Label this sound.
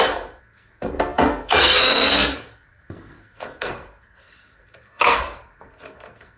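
cordless drill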